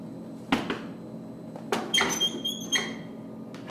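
Clunks and knocks from a snack vending machine, three sharp ones about a second apart. After the second comes a brief squeaky, metallic rattle.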